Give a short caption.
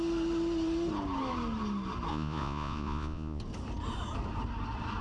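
Drift car's engine heard from inside the cabin, held at high revs.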